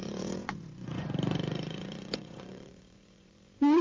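A motor vehicle engine, rising and falling in two swells as it revs or passes, with two sharp knocks over it. A voice starts right at the end.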